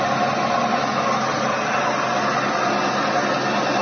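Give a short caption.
Homemade belt-driven drill press running.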